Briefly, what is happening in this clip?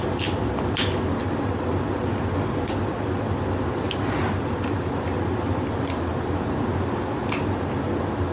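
Cooked crab leg shell being cracked and picked apart by hand: a scattered series of short sharp cracks and clicks.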